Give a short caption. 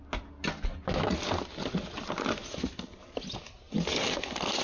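Cardboard boxes and papers being handled and shifted by gloved hands: rustling and scraping with scattered knocks.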